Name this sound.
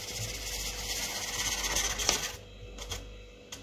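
powder pouring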